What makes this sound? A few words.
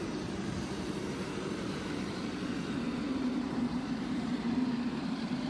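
backhoe loader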